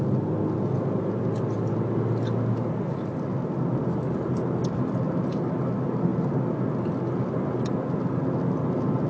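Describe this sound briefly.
Steady road noise inside a moving car's cabin: tyre roar on tarmac and engine hum at cruising speed, with a few faint clicks.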